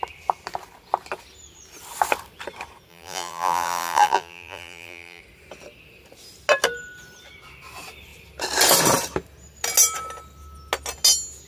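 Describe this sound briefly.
Scattered clinks, knocks and rustles of camp cooking gear being handled: aluminium pots and bowls, plastic containers and a frying pan set down and moved about, a few knocks leaving a short metallic ring. Birds chirp faintly in between.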